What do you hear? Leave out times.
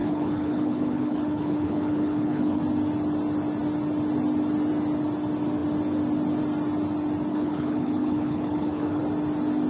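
Markem-Imaje 9040 continuous inkjet printer running.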